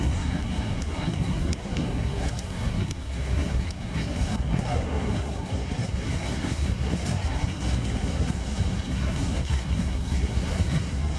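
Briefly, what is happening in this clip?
Freight train wagons, mostly empty steel flat wagons, rolling past: a steady rumble with wheels clicking over the rail joints.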